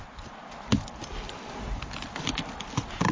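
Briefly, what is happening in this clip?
Water sloshing and splashing as a trout is washed in the lake shallows.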